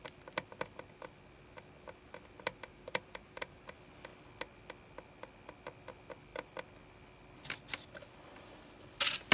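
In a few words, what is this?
soldering iron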